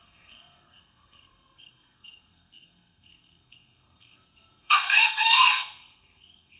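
A male junglefowl crows once about four and a half seconds in: one loud, short call of about a second, broken into a few quick pulses. Behind it a faint high chirp repeats about twice a second.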